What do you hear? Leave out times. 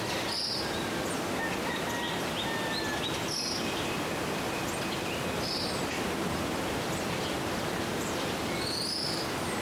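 Orchard oriole singing.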